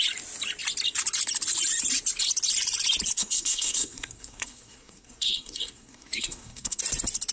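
Flock of budgerigars chattering and chirping, with a fast ticking of beaks pecking at food. A wing flutter comes at the start, and the chatter thins out about halfway through to a few single chirps before it picks up again near the end.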